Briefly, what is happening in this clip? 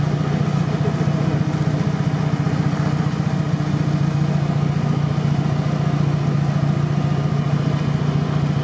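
Engine of an old Soviet GAZ-69-type jeep running at low, even speed under load as it crawls through a deep mud hole, its low note steady throughout.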